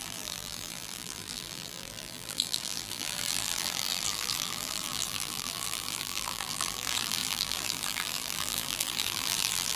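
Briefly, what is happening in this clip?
Chicken pieces sizzling as they fry in hot oil in a pan.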